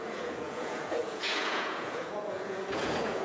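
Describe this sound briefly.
A man grunting and breathing hard as he strains through the last reps of a set of EZ-bar preacher curls.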